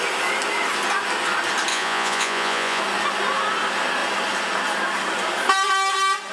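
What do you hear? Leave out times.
Heavy lorries towing fairground ride trailers, their engines running in a steady drone.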